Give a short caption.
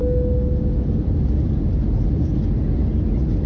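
Steady cabin noise of an Airbus A321 on descent, heard inside the cabin: a low engine and airflow rush.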